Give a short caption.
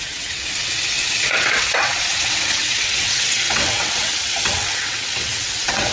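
Beef, onions and peppers sizzling in a frying pan as grated tomatoes go in, with a wooden spatula stirring and knocking against the pan.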